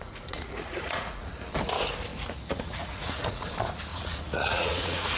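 Hand-work noises: scattered knocks, scrapes and rustling as a person handles a tape measure and hand tools on a concrete shop floor. A longer scraping rustle comes near the end.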